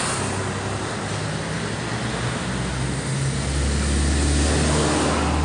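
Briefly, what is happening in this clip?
Road traffic passing on a rain-wet street.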